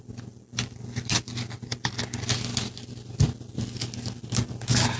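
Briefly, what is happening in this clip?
Origami paper being folded and pinched by hand: irregular crisp clicks and rustles, with a few sharper snaps, over a faint steady low hum.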